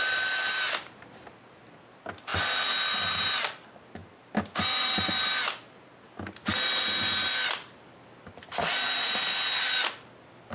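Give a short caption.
Cordless drill/driver backing out laptop bottom-cover screws.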